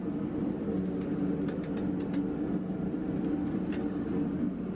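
Steady mechanical hum of several held tones inside a submarine's steel compartment, with a few faint clicks about one and a half and three and a half seconds in.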